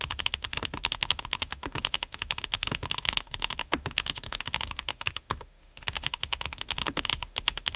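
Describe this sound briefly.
Continuous fast typing on a Dreadnought custom mechanical keyboard fitted with lubed Everglide Aqua King linear switches: a dense patter of keystrokes.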